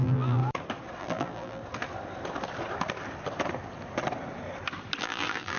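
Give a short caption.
Skateboard rolling on concrete, with sharp clacks and knocks of the board hitting the ground.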